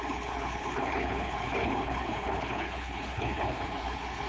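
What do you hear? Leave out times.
Wheeled excavator's diesel engine running steadily.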